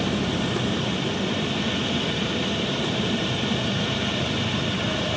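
Cabin noise of a single-engine propeller airplane on landing: the engine throttled back and a steady rush of air over the airframe. The lowest engine hum drops away right at the start as power comes off for the flare.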